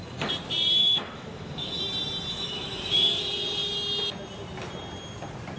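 Street traffic noise with vehicle horns honking: a short honk about a second in, then a longer honk of about two and a half seconds starting about two seconds in.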